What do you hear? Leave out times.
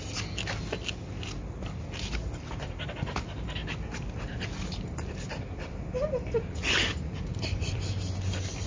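Husky panting and mouthing grass while lying on a lawn, with scattered small clicks and rustles.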